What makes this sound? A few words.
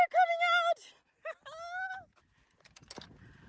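woman's voice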